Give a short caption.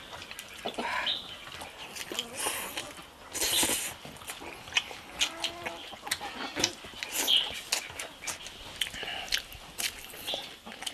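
Close, wet chewing and lip-smacking of a mouthful of braised pork belly wrapped in lettuce, with irregular smacks and crunches.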